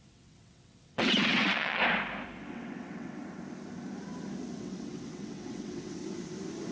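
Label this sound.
bang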